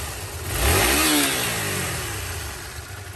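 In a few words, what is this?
motorcycle engine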